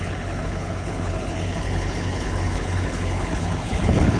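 Steady low hum of an idling engine, with a brief louder rumble about three and a half seconds in.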